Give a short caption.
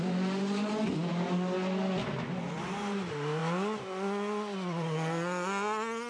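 Rally cars at full throttle on stage, among them an Opel Kadett C and an Opel Astra kit car. The engines rev hard, climbing in pitch and dropping at each gear change, one car after another.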